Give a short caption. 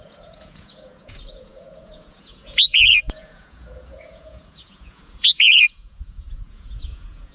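Red-whiskered bulbul calling.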